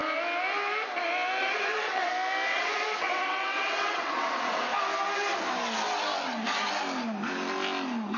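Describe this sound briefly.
Porsche 997 GT3's naturally aspirated flat-six engine at high revs, its pitch climbing and dropping again and again as it changes gear.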